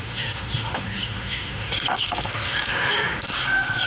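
Chickens clucking and chirping repeatedly in short falling peeps, with scattered clicks and one sharp crack about two seconds in from a cooked river prawn's shell being broken and peeled by hand.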